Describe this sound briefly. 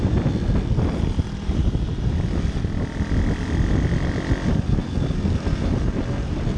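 Pit bike's single-cylinder four-stroke engine running under way, its note rising and falling with the throttle, with wind rushing over the helmet microphone.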